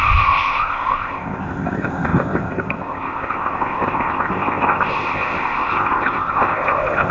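Underwater reef ambience with a steady crackle, over which faint humpback whale calls sound as a few short held tones. A diver's scuba regulator hisses twice, at the start and about four and a half seconds in, each for about a second.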